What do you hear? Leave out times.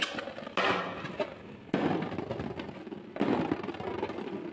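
Fingers handling a rubber balloon: irregular taps, knocks and rubbery scrapes.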